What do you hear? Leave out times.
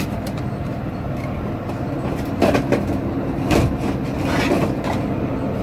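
Hard plastic action-figure parts handled in the hands: a small toy shield being turned and fitted.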